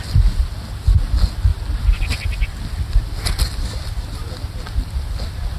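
A faint, brief animal call about two seconds in, over a steady low rumble.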